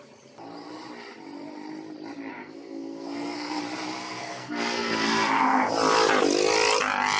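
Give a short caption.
Trail motorcycles riding past on a narrow lane.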